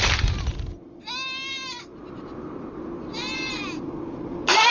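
Livestock bleating: three wavering calls about half a second each, the last one near the end the loudest. A low thud in the first second.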